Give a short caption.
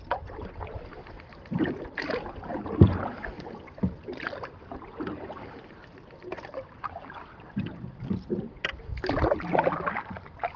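Paddling a canoe.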